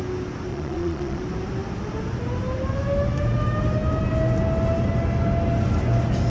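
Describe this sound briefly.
Boeing 787-9 jet engines spooling up to takeoff thrust, heard from inside the cabin.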